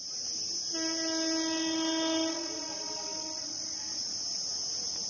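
An Indian Railways train horn sounds once, one steady held tone for about a second and a half, then fades. Insects keep up a steady high buzz throughout.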